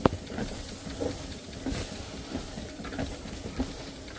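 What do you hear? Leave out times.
Airhot treadmill running at a slow walking speed: a faint low hum of motor and belt under soft footfalls.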